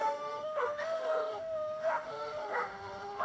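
Dogs barking on a YouTube video played through a computer's speakers, about six barks over a long, drawn-out howl that is held throughout.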